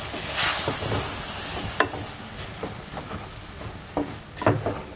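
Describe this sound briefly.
Jaggery with a little water sizzling as it melts in a metal frying pan.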